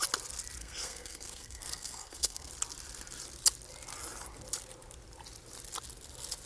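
Close-miked eating of honey-grilled chicken: chewing and biting, with scattered sharp clicks and crackles as the meat and skin are torn, over a low steady rumble.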